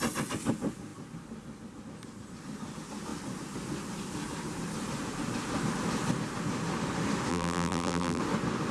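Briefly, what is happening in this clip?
Taff Vale Railway O2 class 0-6-2 tank engine No. 85 departing under steam.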